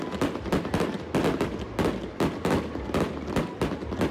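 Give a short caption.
Set-piece fireworks going off.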